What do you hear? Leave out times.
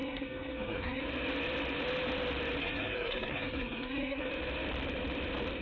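Dirt-track race car's engine heard on board, running hard and steady, its note rising and falling slightly as it laps, with scattered ticks and rattles over it.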